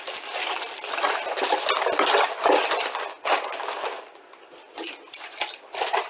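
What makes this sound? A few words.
plastic bag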